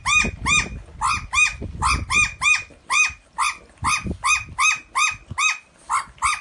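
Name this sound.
magpie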